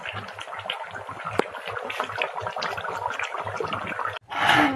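Chicken curry boiling hard in a karai over a wood fire, a steady crackling bubble. Near the end comes a brief, louder rush of noise.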